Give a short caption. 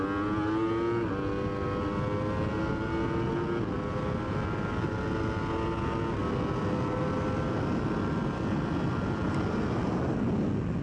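Yamaha R1 crossplane inline-four sportbike engine at racing speed, with wind rushing over the helmet microphone.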